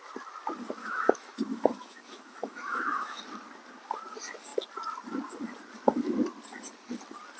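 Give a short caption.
A ridden draft-cross horse walking on packed dirt: irregular soft hoof falls and small clicks and knocks of the bit and saddle tack.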